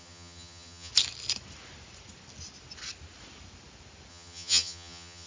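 A few small sharp clicks and taps as hexagon-shaped pieces are handled and set down into glossy slime: a double click about a second in, a faint one midway, and the sharpest about four and a half seconds in.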